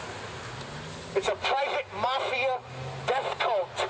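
A man shouting through a megaphone, starting about one and a half seconds in, his amplified voice thin and lacking bass. Under it, a passing vehicle's engine hums in street traffic.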